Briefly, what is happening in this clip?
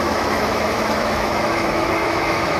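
G-scale model diesel locomotive running, its onboard sound system playing a steady diesel engine rumble, with the train's wheels on the track.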